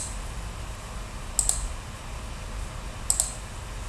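Three short double clicks about a second and a half apart, each a computer mouse button pressed and released, over a low steady hum.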